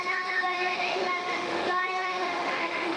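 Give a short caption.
A child's high voice through a microphone and hall loudspeakers, drawn out in long held tones, over a steady din of crowd noise.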